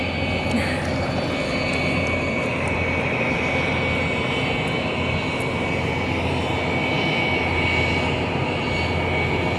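Steady low drone of a river pusher tug's diesel engine as it pushes a string of barges past.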